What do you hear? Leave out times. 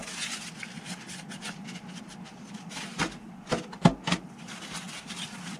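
Small clicks, taps and knocks of plastic miniature parts being handled, fitted together and set down in a cardboard hobby tray.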